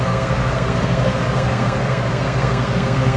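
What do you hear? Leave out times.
Steady hiss with a low hum, no separate sounds: the room tone of a small electric fan running.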